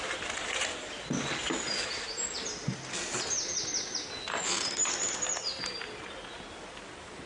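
Footsteps crunching and knocking on a rubble-strewn floor, while a small bird sings a quick series of short high chirps, each sliding down in pitch. Both stop about six seconds in.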